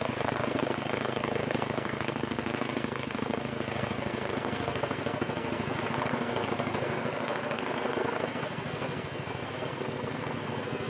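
Tandem-rotor Vertol heavy-lift helicopter hovering under load as it lifts three 40-foot logs on a long line. Its rotor blades beat rapidly and steadily over a constant engine drone.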